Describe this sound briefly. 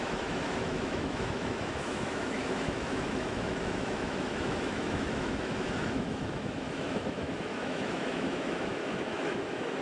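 Train running: loud steady noise.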